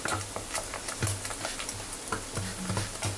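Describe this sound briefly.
Metal ladle beating thick fermented dosa batter in a bowl: faint, irregular clicks and soft wet thuds as the ladle strikes and churns the batter.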